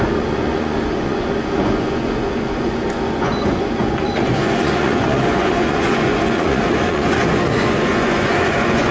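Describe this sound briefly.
Office multifunction colour copier running a copy job, a steady mechanical whir with a few faint ticks.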